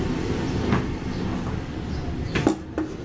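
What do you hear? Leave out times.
A steady low background rumble.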